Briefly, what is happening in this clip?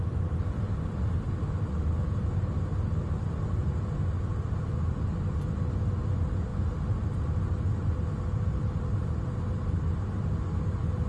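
Jet airliner cabin noise in flight: the steady, deep sound of the wing-mounted turbofan engine and rushing air, heard inside the cabin, with faint steady tones above it.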